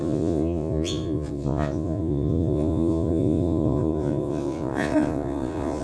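Soapy sponge being scrubbed over a wet car roof against a steady low background hum, with a faint bird chirp about a second in and a brief sharp sound about five seconds in.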